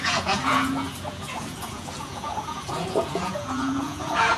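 Chickens clucking now and then, with light clinks and a clatter near the end as a steel pot is set onto a clay charcoal stove.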